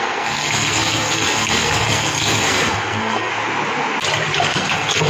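Water running into a stainless-steel kitchen sink while cut fish pieces are rinsed by hand in a steel colander. The splashing gets louder about four and a half seconds in as the hands work the fish under the stream.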